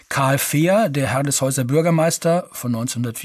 herleshausen - sowjetischer soldatenfriedhof
Produktion: Deutschlandradio Kultur/Norddeutscher Rundfunk 2009
16 August 2009, 22:24